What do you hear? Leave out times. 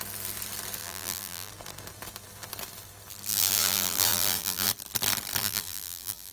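High-voltage arc from a microwave-oven transformer burning through a wet wooden board: a steady mains buzz with crackling and hissing as the wood burns.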